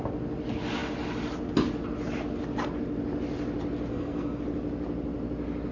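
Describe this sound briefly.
A sharp click as the box furnace's power switch is flipped on.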